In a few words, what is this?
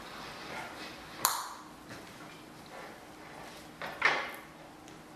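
knocks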